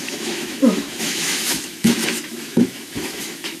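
Large cardboard box being opened by hand: cardboard flaps scraping and rustling, then two sharp knocks of cardboard less than a second apart about two seconds in.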